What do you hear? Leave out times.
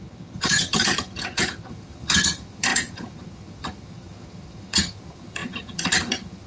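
Irregular clusters of sharp clicks and short metallic rattles from small parts and a hand tool being handled while a ceiling fan's light kit is put back together.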